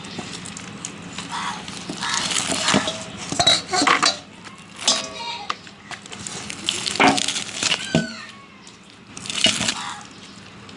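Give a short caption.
Hand squeezing and rubbing the fibrous pulp of a ripe palmyra palm fruit in a steel bowl of water.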